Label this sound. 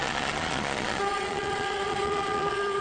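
vehicle horn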